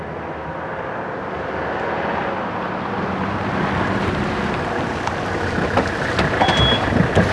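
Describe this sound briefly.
An older Mercedes-Benz sedan driving up and coming to a stop.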